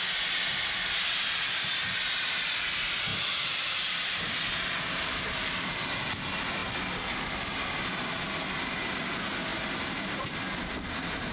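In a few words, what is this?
steam locomotive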